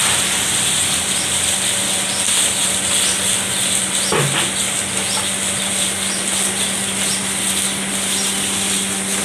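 Dairy cows eating long fresh grass from a feed trough: repeated crunching, tearing and rustling of the stalks as they bite and chew. The cows are recovering from foot-and-mouth disease and are eating normally again. A steady low hum runs underneath and stops near the end.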